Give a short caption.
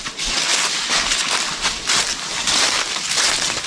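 Footsteps crunching through dry leaves and dry grass at a walking pace, each step a short crackling rustle.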